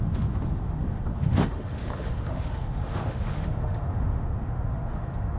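Steady wind rumble on the microphone on a kayak on the water, with a few faint ticks and one brief, loud noise about one and a half seconds in.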